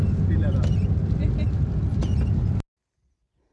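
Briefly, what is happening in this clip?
Steady low drone of a car's engine and road noise heard inside the cabin of the moving car.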